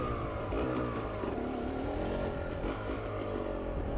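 Motorcycle engine running under way as the bike pulls across a junction, its note wavering up and down with the throttle.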